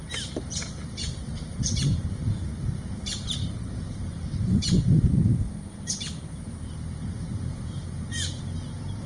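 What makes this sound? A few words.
bird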